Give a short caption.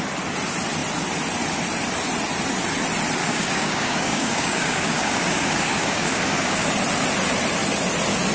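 Waterfall rushing with a steady roar that grows gradually louder.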